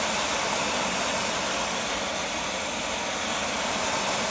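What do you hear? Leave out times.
A 100,000 BTU high-pressure propane cast-iron wok burner running at full flame, a loud, steady rushing of gas and flame.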